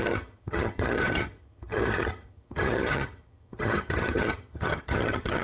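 Fingernails scratching, in a series of about nine short rasping scrapes with brief silent pauses between them, the first scrape the loudest.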